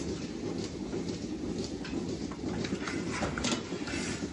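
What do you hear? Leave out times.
Steady low din of milking-parlour machinery, with scattered sharp clicks and clanks as milking clusters and hoses are handled and attached.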